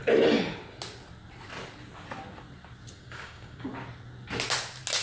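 Cooked king crab legs being snapped and their shells cracked apart by hand, a series of sharp cracks and snaps. The loudest come just after the start and twice, about half a second apart, nearly five seconds in.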